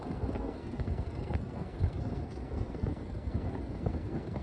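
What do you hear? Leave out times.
Class 37 diesel-electric locomotive's English Electric V12 diesel running steadily under power as the train moves, heard from just behind it with wind rushing past the open carriage window. A faint steady whistle sits over the engine sound early on.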